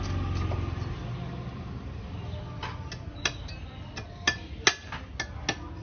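A steel cleaver chopping and shaving the husk of a young green coconut on a wooden block: a quick run of sharp chops, two or three a second, beginning about two and a half seconds in.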